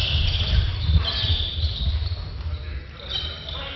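Basketball game sounds in a gymnasium: a ball bouncing on the hardwood court under a murmur of crowd noise.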